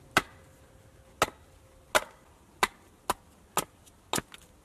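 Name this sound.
frying pan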